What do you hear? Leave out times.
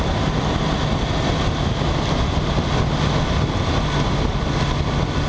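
Wind rushing over the camera and road noise from a BMW K1300R motorcycle cruising at highway speed on a wet road, its inline-four engine holding a steady drone underneath.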